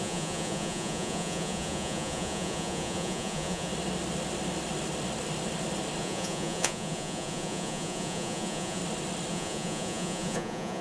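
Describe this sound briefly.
TIG welding arc burning on a steel plate at about 92 amps.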